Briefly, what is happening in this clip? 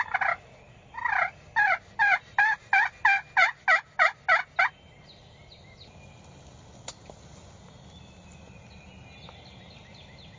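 Loud turkey yelping: a couple of short notes.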